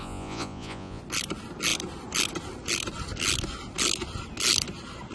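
Anchor bolt being worked loose from a drill-guide tripod plate with a hand tool: a run of short rasping, ratchet-like strokes about two a second, starting a little over a second in.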